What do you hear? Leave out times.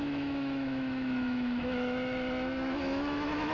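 Racing superbike engine heard onboard at race speed over wind rush.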